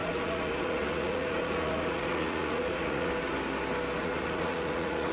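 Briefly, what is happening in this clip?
Truck engine running to drive its mounted loader crane.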